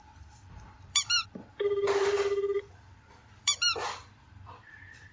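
Japanese telephone ringback tone: a pulsing low buzz about a second long, sounding once about two seconds in, as an outgoing call rings at the other end and waits to be answered. Two short bursts of squeaky chirping come just before and well after the ring.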